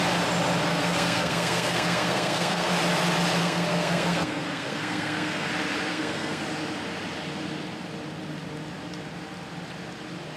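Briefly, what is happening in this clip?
Hitachi EX8000 mining face shovel's twin diesel engines running steadily.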